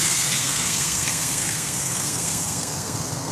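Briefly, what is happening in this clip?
Vegetable oil sizzling in a cast iron skillet as a piece of breaded rockfish fries.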